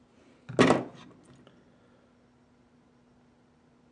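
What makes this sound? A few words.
hand tools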